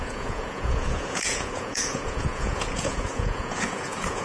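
Cardboard shipping box being opened by hand: flaps rustling and crackling, with sharp clicks, the loudest two about one and a half and two seconds in.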